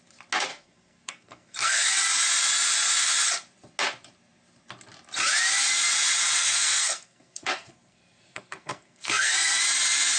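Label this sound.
power drill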